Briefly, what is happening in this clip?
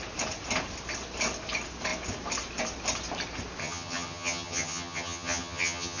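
Miniature Pinscher drinking from a pen-mounted water bottle.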